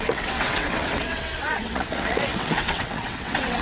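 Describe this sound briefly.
Indistinct voices of several people talking at a distance, over a low steady rumble.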